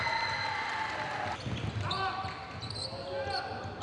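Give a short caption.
Players shouting to one another in a large, echoing gym, with basketballs bouncing on the hardwood court.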